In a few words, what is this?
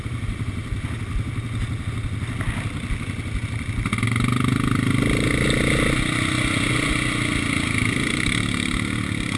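quad bike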